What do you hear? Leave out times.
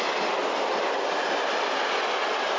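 Long freight train of tank, hopper and silo wagons rolling past close by, steady and loud, with wheels clattering over the rail joints and a faint high wheel squeal at times.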